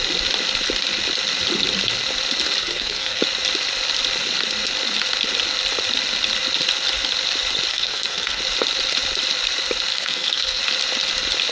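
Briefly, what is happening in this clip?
Underwater sound picked up by a camera submerged in the sea: a steady crackling hiss made of countless tiny clicks.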